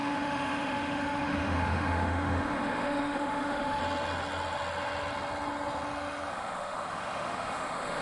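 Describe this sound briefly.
Old engine-driven farm blower running steadily.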